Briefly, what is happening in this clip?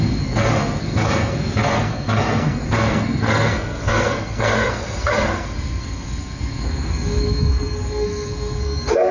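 Turntable turning with the Edison #1 steam locomotive on it: a steady low rumble and steam hissing, with a run of irregular clanks and knocks.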